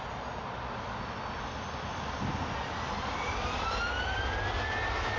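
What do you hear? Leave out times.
Jet airliner's engines.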